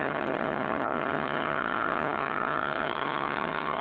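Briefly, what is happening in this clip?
Steady, loud background noise with a constant mid-pitched hum, of the kind made by a running vehicle or machinery under a recording.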